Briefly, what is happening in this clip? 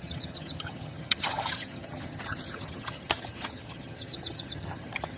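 Insects droning in a steady, high, continuous buzz.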